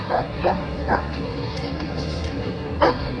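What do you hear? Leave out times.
A dog barking in short, quick barks.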